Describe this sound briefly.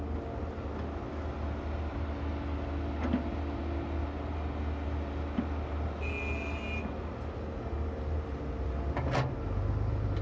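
Kobelco SK120-1 excavator's diesel engine running steadily.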